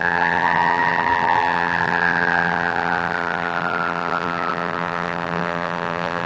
Soundscapes > Urban
An emergency vehicle comes from the distance and passes by with siren and honking. A bit later another one comes by as well.
urban, emergency, firetruck, siren, city, street, field-recording, ambulance, traffic, ambience